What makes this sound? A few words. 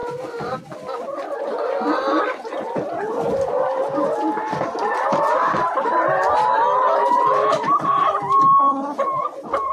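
chicken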